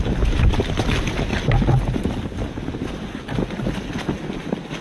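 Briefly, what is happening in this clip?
Wind buffeting the microphone with a low rumble and scattered short knocks and scuffles.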